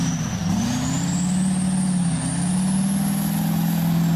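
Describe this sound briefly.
Duramax 6.6-litre V8 turbo-diesel pickup revved hard in a two-wheel-drive burnout, tyres spinning on the pavement, with a high turbo whistle that rises and holds over the engine.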